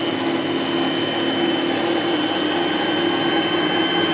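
Singer 8280 sewing machine's electric motor running steadily at speed as it winds thread onto a bobbin, with a constant hum and a thin high whine.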